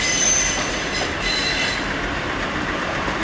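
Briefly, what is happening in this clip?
LNER Azuma (Hitachi Class 800-series) train running slowly past at close range, its wheels squealing on the curving track.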